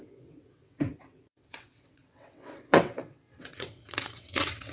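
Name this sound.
paper sachet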